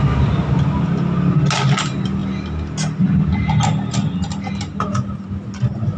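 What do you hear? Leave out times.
Irregular small clicks and taps of plastic and metal as a screwdriver pries the lower plastic latches of a car's fuel pump housing apart, over a faint steady low hum.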